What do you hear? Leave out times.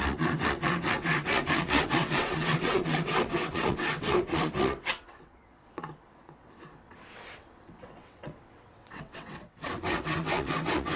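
A woodworking tool working on wood with a fast, even back-and-forth rhythm.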